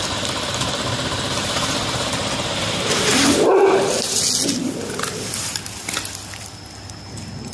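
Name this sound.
dog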